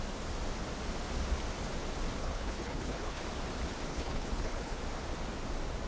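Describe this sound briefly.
Steady rushing outdoor noise with an uneven low rumble; no distinct engine tone or rotor beat stands out.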